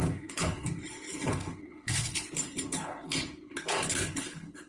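A series of knocks and clatters as roasted maize cobs are handled and set down on a steel plate.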